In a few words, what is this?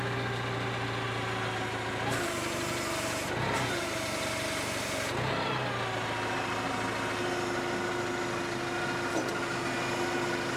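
forklift engine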